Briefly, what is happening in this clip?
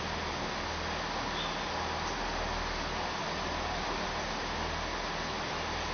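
Steady rumbling noise with uneven low pulsing as the LNER A3 Pacific steam locomotive 60103 Flying Scotsman approaches slowly along the platform.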